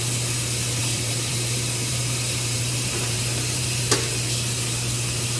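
Steady hiss and a low hum of room noise, with one short sharp click about four seconds in.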